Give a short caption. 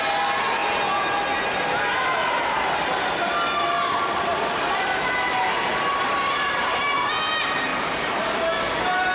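Crowd of spectators and teammates shouting and cheering on the swimmers in a race, many high-pitched voices overlapping, with water splashing beneath.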